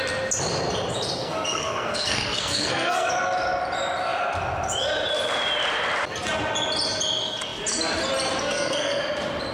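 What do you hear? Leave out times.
Live basketball game sound in an echoing gymnasium: a ball bouncing on the hardwood floor amid players' and spectators' voices. The sound changes abruptly a few times where game clips are cut together.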